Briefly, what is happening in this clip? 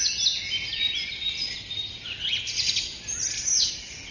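A dense chorus of many small songbirds chirping and trilling over one another, without a break.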